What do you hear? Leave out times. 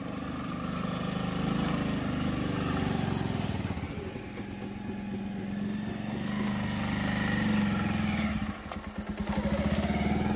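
Motorcycle engine running steadily, a low even hum.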